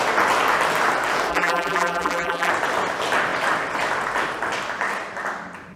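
Audience applauding, fading away and stopping about five and a half seconds in.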